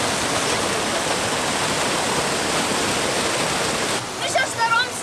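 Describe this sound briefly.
Steady rush of a small waterfall cascading over rock into a pool.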